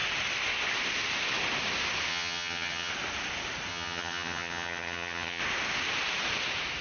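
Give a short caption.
Sea surf breaking and washing up a sandy beach.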